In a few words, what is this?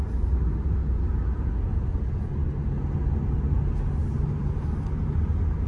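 car interior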